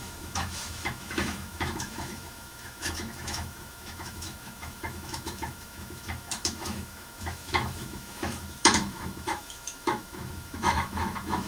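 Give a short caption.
Two crescent wrenches clicking and tapping against a brass compression nut and shutoff valve as the nut is tightened onto a half-inch copper pipe, squeezing the brass ferrule to seal. Irregular metal clicks over low handling noise.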